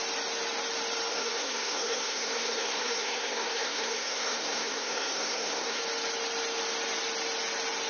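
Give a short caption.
Stand-mounted electric diamond core drill running steadily as it cuts into a concrete floor: a steady motor whine over a grinding hiss.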